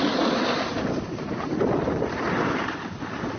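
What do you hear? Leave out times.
Wind rushing over the microphone mixed with skis hissing and scraping over groomed snow while moving down the slope, the noise swelling and easing.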